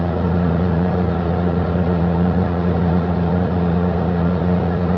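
Steady low machine hum with a few fixed tones, unchanging throughout and with no handling sounds standing out.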